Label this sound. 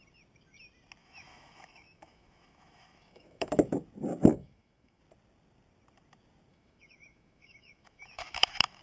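water splash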